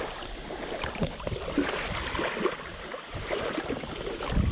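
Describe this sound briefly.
Wind buffeting the microphone and small waves lapping on the shore.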